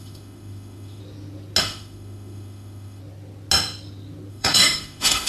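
Metal fork and spoon clinking against a glass bowl while coating a coconut ball in melted chocolate: a single clink about one and a half seconds in, another about three and a half seconds in, then a quick cluster of clinks and a short rattle near the end.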